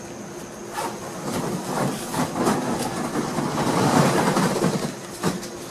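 Fingers handling grosgrain ribbon as a bow is pinched and gathered at its centre: faint, irregular rustling and scratching that starts about a second in, is loudest around four seconds and fades out near the end. A faint steady hum runs underneath.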